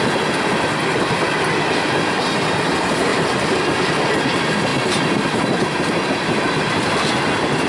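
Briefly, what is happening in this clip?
Freight train cars rolling past close by: steady rumble and clatter of steel wheels on the rails, with no change in loudness.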